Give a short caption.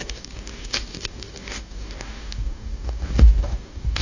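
Gold foil wrapper on a soap ball being crinkled and torn as it is peeled off by hand, in irregular bursts with quieter rustling between.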